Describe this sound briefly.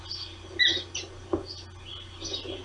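Ospreys at the nest calling.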